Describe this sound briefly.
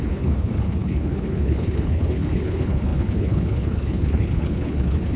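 Busy city street ambience.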